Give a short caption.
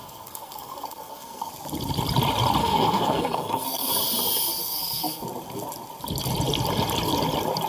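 Scuba diver breathing through a regulator underwater.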